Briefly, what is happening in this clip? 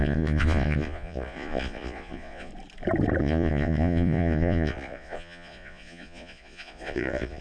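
Sea water gurgling and splashing around a camera held at and below the surface while snorkel fishing.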